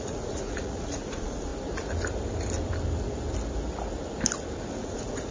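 Close-miked chewing of a mouthful of corn dog: soft, moist mouth clicks and crunches, with one sharper click near the end.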